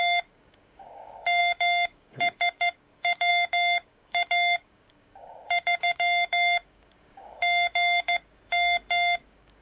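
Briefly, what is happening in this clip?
Morse code (CW) beeps from a Xiegu X-6100 transceiver: single-pitch dots and dashes keyed in quick groups, with a narrow band of receiver hiss filling the gaps between transmissions.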